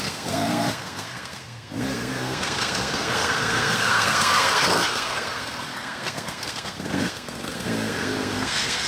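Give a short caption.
Enduro dirt bike engines revving and accelerating along a muddy forest trail, the engine pitch rising and falling again and again as riders work the throttle through the turns.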